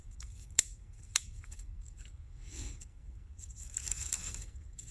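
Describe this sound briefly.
Dry wood shavings, bark strips and split kindling sticks being handled and laid down, rustling and crackling.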